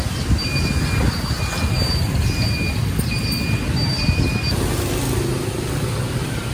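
City street traffic: a steady low rumble of passing vehicles, with a run of about five short, evenly spaced high beeps in the first half.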